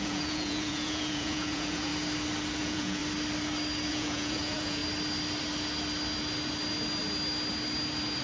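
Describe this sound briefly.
Aluminium-profile CNC machining centre running.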